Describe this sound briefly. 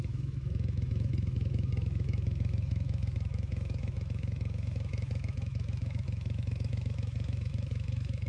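Small motorcycle engine running steadily while riding along a dirt road, heard from the rider's seat.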